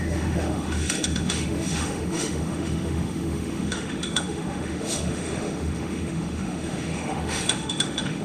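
A plastic measuring spoon scooping cornflour from a plastic jar and tapping against the jar and a clay bowl: scattered light clicks and clinks over a steady low hum.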